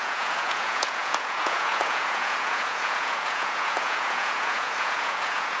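Audience applauding, a steady dense clapping.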